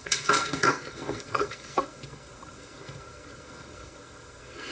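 About five sharp plastic clicks and light clinks in the first two seconds as a Bandai Tamagotchi virtual pet and its metal ball-chain keyring are handled and set down on a table.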